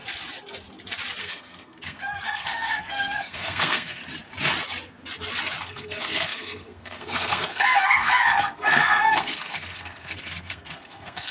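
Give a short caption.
Aluminium foil crinkling and rustling as it is folded and pressed around a fish.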